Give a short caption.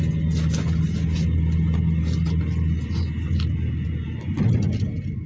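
A GAZelle Next minibus driving, heard from inside the passenger cabin: a steady low engine and road drone.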